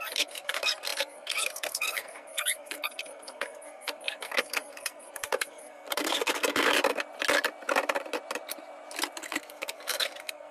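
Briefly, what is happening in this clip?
Food storage containers and their snap-lock plastic lids being handled and stacked on a countertop: repeated clinks, clacks and knocks.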